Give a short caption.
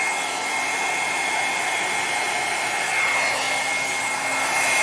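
Small handheld hair dryer with a narrow nozzle running steadily, blowing poured acrylic paint across a canvas in a Dutch pour. A rush of air with a steady high whine, swelling a little as it moves.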